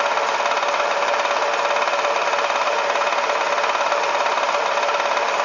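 Milling machine running steadily with its cutter taking a cut across a cast bronze crosshead, a steady whine with several fixed tones.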